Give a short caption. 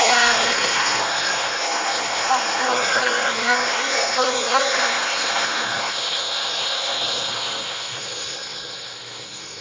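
Electric circular saw with a carbide-tipped (TCT) wood blade cutting through a wooden board, its motor whining and the pitch sagging under load.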